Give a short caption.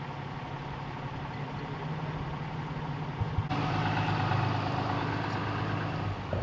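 A vehicle engine idling steadily with a low hum.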